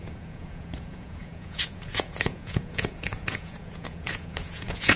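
A deck of oracle cards being shuffled by hand: a run of quick, irregular card snaps starting about two seconds in.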